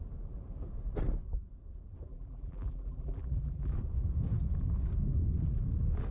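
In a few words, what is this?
car door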